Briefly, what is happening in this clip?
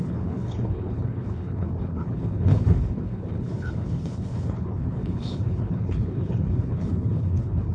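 Steady road and engine noise heard from inside a moving car's cabin.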